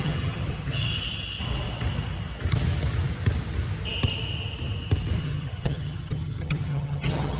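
Basketball dribbled on a hardwood gym floor, with repeated bounces and short high squeals of sneakers on the court.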